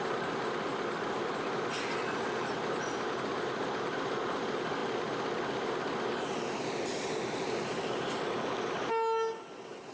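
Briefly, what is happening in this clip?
Diesel locomotive running with a steady engine drone as the train moves.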